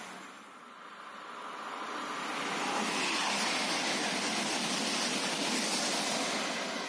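TGV high-speed train passing beneath at speed: a rushing noise of air and wheels on rail that swells about one and a half seconds in, stays loud, and eases off near the end.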